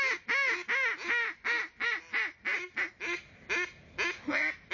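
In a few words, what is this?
duck call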